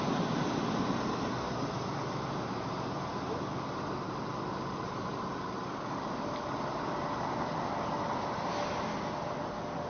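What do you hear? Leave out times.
Diesel bus engines running at a bus station, among them Ikarus articulated buses.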